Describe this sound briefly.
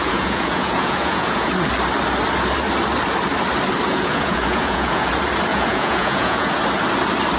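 Shallow river running over rocks and stones: a steady rush of water.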